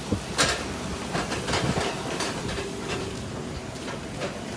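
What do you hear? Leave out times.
Steady mechanical rumble of an airport apron, with a faint steady whine and irregular knocks and clicks.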